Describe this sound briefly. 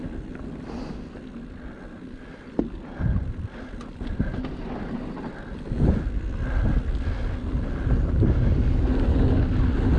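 Mountain bike riding down dirt singletrack, heard as wind buffeting the camera microphone over tyre noise on the dirt.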